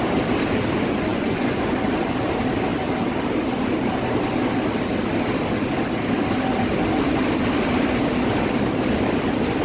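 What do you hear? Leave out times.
Steady rush of heavy hurricane rain and wind.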